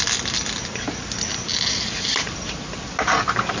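Light handling of a plastic lipstick tube: faint rustling, one sharp click a little past halfway, then a few quieter clicks.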